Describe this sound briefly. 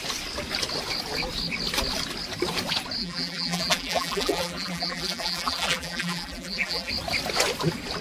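Small lake waves lapping and trickling against shoreline rocks, with scattered small splashes and knocks.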